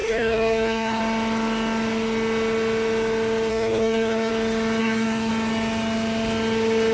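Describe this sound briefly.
Hydraulic baler's electric motor and hydraulic pump running.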